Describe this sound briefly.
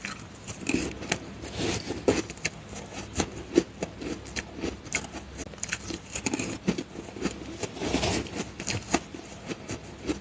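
Close-up crunching and chewing of mouthfuls of purple crushed ice, with a metal spoon scraping into the heap of ice. The crunches come thick and irregular throughout, with louder bites now and then.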